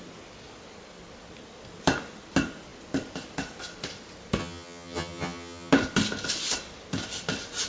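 A cat's paw striking a long inflated modelling balloon: an irregular string of sharp rubbery taps, some in quick pairs, starting about two seconds in and stopping near the end, with a busier patch of rapid hits about six seconds in.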